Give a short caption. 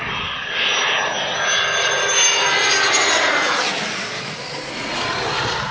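Military fighter jet's engines passing low overhead.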